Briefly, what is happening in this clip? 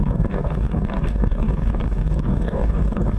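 Steady wind rumble on a bicycle-mounted camera's microphone while riding, mixed with the running noise of the bike on the paved path.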